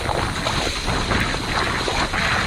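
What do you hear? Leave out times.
Wind buffeting the microphone over splashing water as a person wades through shallow water, towing a sit-on-top kayak whose hull swishes through the water behind him.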